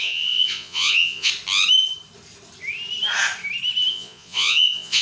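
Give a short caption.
Javan myna singing without pause: a long run of short rising whistles, clicks and harsh chattering notes.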